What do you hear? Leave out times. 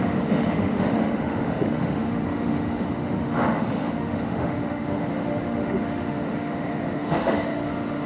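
Kintetsu electric train heard from inside the front car as it runs through a tunnel.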